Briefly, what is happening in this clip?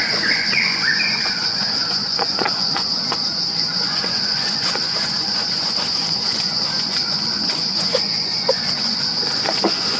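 Steady, high-pitched drone of insects calling, with a few short sharp clicks and faint chirps scattered through it.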